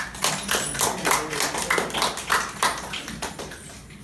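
A small audience clapping: a thin, uneven patter of individual hand claps that starts just after the violin stops and dies away near the end.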